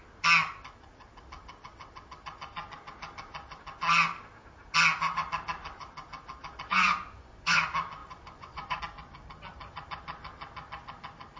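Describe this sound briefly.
Greylag geese honking.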